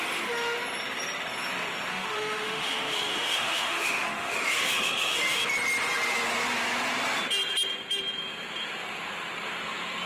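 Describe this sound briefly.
Road traffic with vehicle horns sounding several times over a steady rumble of passing vehicles, mixed with voices.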